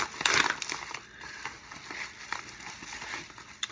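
Packaging crinkling and rustling as a parcel is unwrapped, busiest in the first second, then scattered crackles.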